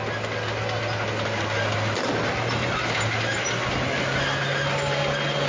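Renault FT-style light tank driving along a paved street, its engine running and its tracks clattering, getting louder as it comes closer. The engine's pitch steps up twice, about one and a half and three and a half seconds in.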